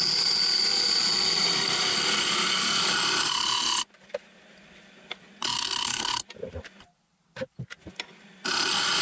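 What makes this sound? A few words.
wood lathe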